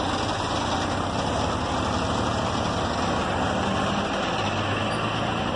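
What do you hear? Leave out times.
Forklift engine running steadily while the truck carries a bale.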